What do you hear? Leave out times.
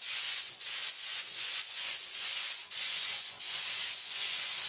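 Loud hiss of a pressurised spray, cut by many brief breaks.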